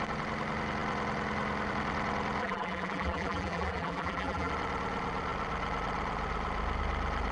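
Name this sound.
steam engine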